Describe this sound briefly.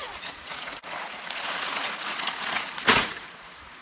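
Nylon tent fabric rustling and crinkling in irregular bursts as a tent is pulled from its bag and spread out on the ground.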